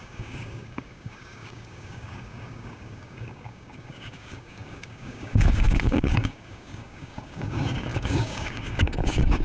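Two spells of loud rustling and knocks against the wearable camera's microphone, one about five and a half seconds in and a longer one near the end, as the wearer handles things on the rocks. Underneath lies a low, steady hiss of wind and surf.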